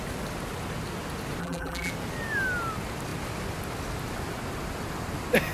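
Muddy flash-flood water rushing steadily down a dry wash, a constant, even rush of noise.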